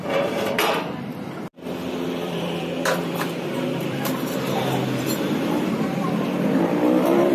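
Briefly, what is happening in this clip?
Light metal clinks and scrapes of a steel hinge bracket and its bolt being handled and fitted on a steel door frame, a few sharp clicks scattered through. Under them runs the hum of a vehicle engine whose pitch rises and falls.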